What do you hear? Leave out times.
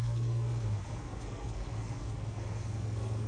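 1965 Pontiac GTO's V8 engine and exhaust running steadily.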